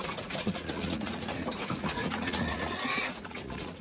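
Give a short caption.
Domestic pigs squealing and grunting loudly and without a break, several animals at once.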